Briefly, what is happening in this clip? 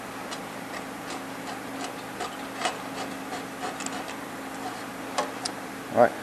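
Light, irregular plastic clicks and ticks of a push-through zip tie being threaded through a transmission cooler's finned core, over a steady low hum.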